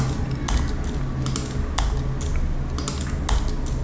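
Computer keyboard shortcuts and mouse clicks: faint, sharp key taps and clicks, roughly two a second, as keys are pressed in quick pairs between clicks.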